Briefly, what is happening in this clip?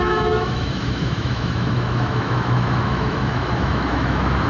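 Low, uneven background rumble.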